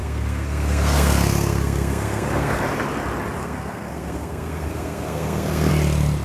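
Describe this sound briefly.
Motor vehicles passing on a road: a steady low engine hum.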